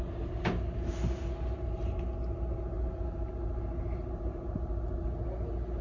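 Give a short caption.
Steady low mechanical hum with a faint droning tone over it, like a machine or ventilation running somewhere.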